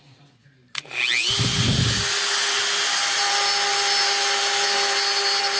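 Dremel rotary tool with a carbide burr switched on about half a second in, spinning up quickly to a steady whine as it grinds the edge of a rough cut-out in a plastic snowmobile side panel.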